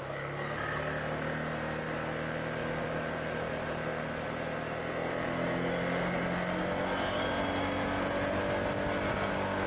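Honda ADV160 scooter's single-cylinder engine running steadily under way, with wind and road noise, getting a little louder about halfway through.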